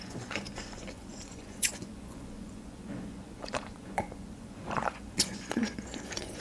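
Close-miked mouth sounds of chewing sushi rolls: soft wet chewing with scattered small clicks. About midway there are a few sipping and swallowing sounds as a drink is taken from a glass.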